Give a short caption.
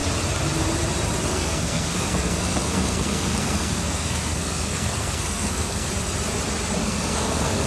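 Large band saw running in a sawmill while a log is fed through it by hand, a steady mechanical noise.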